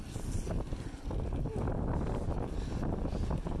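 Wind rushing and buffeting over the microphone of a handheld camera on a mountain bike descending fast, with the rumble of the tyres on a rough asphalt path. The noise grows louder about a second in as the speed builds.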